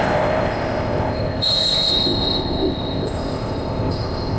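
Volleyball referee's whistle blown once, a long high shrill tone of about a second and a half starting near the middle, the signal to serve.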